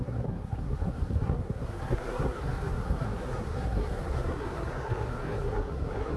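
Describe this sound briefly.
Wind buffeting the microphone: a steady low rumble with a constant hum underneath, as when recording on the move.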